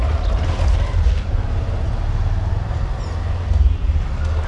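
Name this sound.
motorcycle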